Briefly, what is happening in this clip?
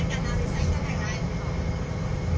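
Inside a moving tour bus: the steady low rumble of the engine and road.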